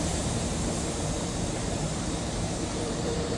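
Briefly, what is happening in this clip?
Tobu 100 series Spacia electric train running slowly into a station: steady rolling and running noise.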